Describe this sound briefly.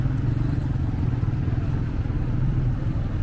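Road traffic on a town street: vehicle engines running close by.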